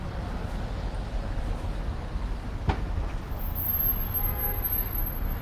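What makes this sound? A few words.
traffic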